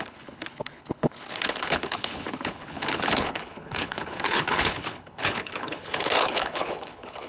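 A folded paper instruction leaflet being unfolded and handled, crinkling and rustling in repeated bursts that start about one and a half seconds in.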